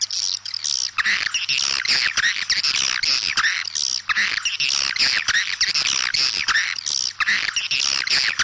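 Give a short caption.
A flock of swiftlets twittering in dense, overlapping chirping calls, the flock-calling sound used to lure swiftlets to nest houses.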